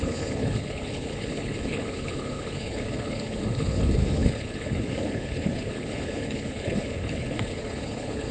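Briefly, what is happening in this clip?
A small fishing boat's motor running steadily in the background.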